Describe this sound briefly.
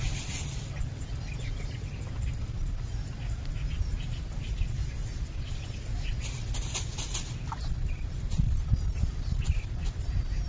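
Outdoor pond-side ambience: a steady low rumble, typical of wind on the microphone, with scattered bird chirps.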